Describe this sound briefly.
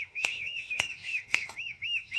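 A songbird calling in long phrases of rapid, repeated high notes, each phrase held at a nearly steady pitch.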